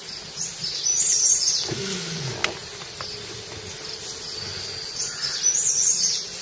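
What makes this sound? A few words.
tiger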